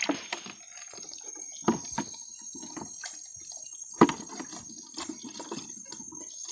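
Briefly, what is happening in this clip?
Water dripping and splashing out of a bubu fish trap held over a plastic bucket, with scattered knocks and rattles as the trap is tipped and shaken to empty the fish.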